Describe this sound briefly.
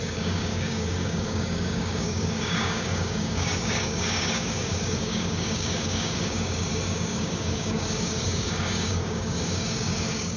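Mr. Hobby PS-290 airbrush spraying urethane clear coat: a steady hiss of air and paint, rising and falling a little as the trigger is worked, over a steady low hum.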